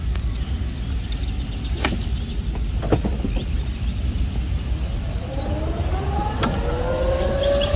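A motor whine with a few overtones rises in pitch about five and a half seconds in and then holds steady, over a low steady rumble. Two sharp clicks come about two and three seconds in.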